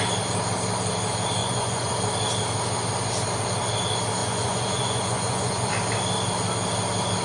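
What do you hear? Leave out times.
Night insects, crickets among them, chirping steadily: a short high chirp repeating at an even pace over a fine continuous trill. Under them runs a steady low hum, with a few faint ticks.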